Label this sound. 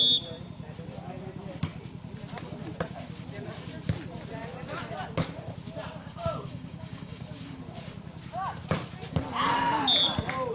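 volleyball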